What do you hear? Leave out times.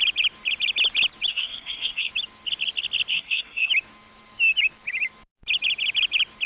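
A looped recording of a songbird's rapid trills and chirps.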